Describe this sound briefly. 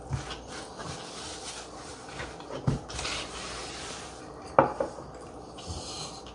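A person chewing a mouthful of sushi: small irregular mouth clicks and soft smacks.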